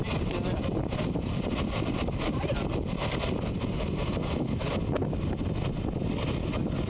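MAN heavy-haul truck's diesel engine running under load as it pulls a multi-axle trailer carrying an oversized load, heard with wind noise on the microphone.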